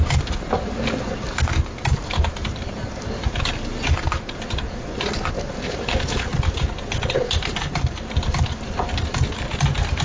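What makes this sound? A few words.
keyboard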